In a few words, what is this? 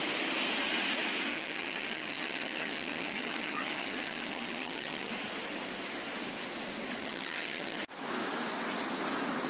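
background noise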